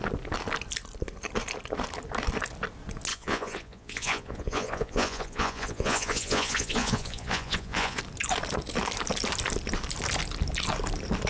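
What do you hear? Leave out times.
Close-miked eating: wet, crunchy chewing of spicy cabbage kimchi and mouthfuls of black bean noodles.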